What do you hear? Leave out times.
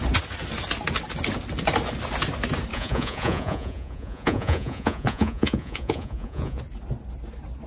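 Furniture and loose objects in a small room rattling and clattering as the room shakes in an earthquake.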